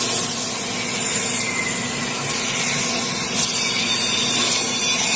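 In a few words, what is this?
spray gun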